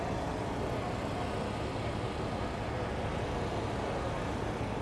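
Steady low rumble and hiss of outdoor background noise, with no distinct event standing out.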